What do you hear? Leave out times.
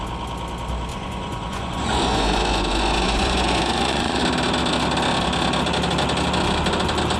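A truck engine running steadily.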